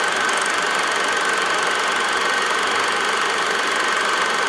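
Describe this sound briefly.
Steady running noise of a film projector.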